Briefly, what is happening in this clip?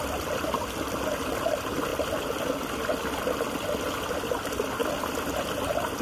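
Running water trickling and gurgling steadily.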